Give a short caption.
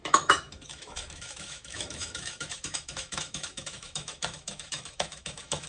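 Wire whisk beating an egg into butter and sugar in a glass bowl, its wires clicking rapidly and steadily against the glass.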